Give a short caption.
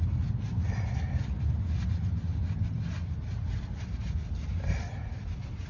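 Microfiber towel rubbing over an alloy wheel, with a steady low rumble underneath that is the loudest sound.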